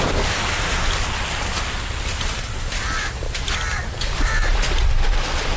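Crows cawing, several short calls spread through the middle and latter part, over a low rumble.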